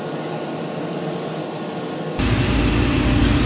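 Steady outdoor background noise, a hiss with no distinct knocks or clinks. About two seconds in it turns abruptly louder and fuller, with more low rumble.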